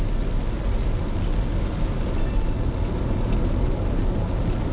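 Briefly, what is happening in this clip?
Steady road noise heard from inside a car cruising on a wet expressway: a deep, even rumble of engine and tyres with a hiss of tyres on the wet road above it.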